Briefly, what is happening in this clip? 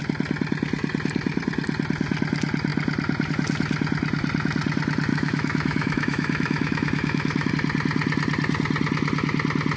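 Kubota RT120 single-cylinder diesel engine of a two-wheel walking tractor running steadily with an even, rapid firing beat, working under load as its cage wheels pull the tractor through paddy mud.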